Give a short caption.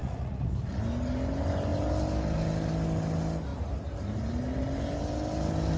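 Lifted mud truck's engine revving hard as it drives through deep mud.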